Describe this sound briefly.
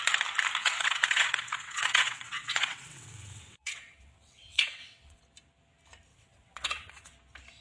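Plastic balls rolling round a plastic spiral funnel and dropping into a plastic toy bin: a dense, continuous clatter.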